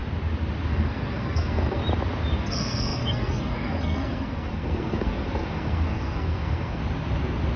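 Steady outdoor background noise with a low hum. A few brief, high bird chirps come between about one and a half and three and a half seconds in.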